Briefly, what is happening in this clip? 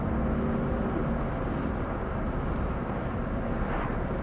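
1964 Chevrolet Impala's 327 V8 and its tyres, heard from inside the cabin while driving at steady speed. The low engine hum swells and eases a little with the throttle.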